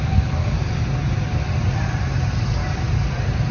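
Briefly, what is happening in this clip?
Recorded dinosaur roars and growls played over outdoor loudspeakers, a deep, low sound.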